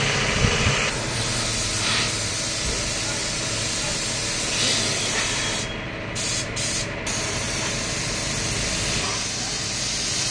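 Compressed-air diesel spray gun hissing steadily as it blasts diesel mist onto a backhoe arm. The hiss stops briefly a little past the middle as the trigger is released, then cuts out twice more in quick succession.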